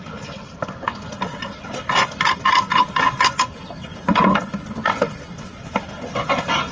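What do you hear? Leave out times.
Chopsticks and utensils clicking and tapping against a plate as a shredded salad is tossed.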